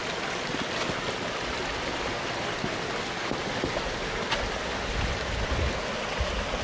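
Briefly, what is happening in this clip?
A small creek running steadily with a constant rush of water, and a few faint clicks now and then.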